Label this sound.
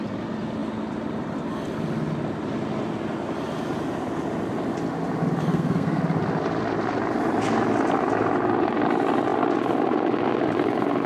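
engine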